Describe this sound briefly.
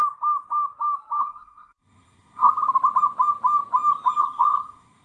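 Zebra doves (perkutut) cooing.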